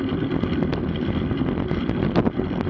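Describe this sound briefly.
Steady rush of road-bike tyre and wind noise while riding, with many small ticks and rattles.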